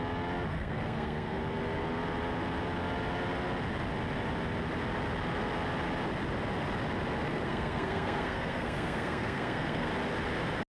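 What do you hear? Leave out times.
Ducati 1199 Panigale R's V-twin with a Termignoni full race exhaust accelerating hard, its revs climbing and dropping back with each upshift. Later it pulls in a long steady climb at high speed under heavy wind rush.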